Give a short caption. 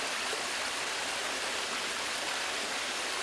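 Small creek rushing and bubbling over rocks and stones in a shallow riffle.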